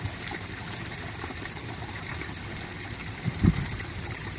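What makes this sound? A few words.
fountain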